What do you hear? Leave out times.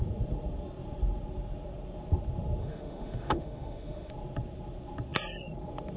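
Steady low rumble on the microphone.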